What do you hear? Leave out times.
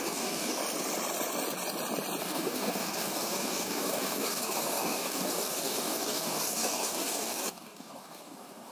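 Water rushing and splashing steadily as it pours into a muddy irrigation pit beside rice paddies.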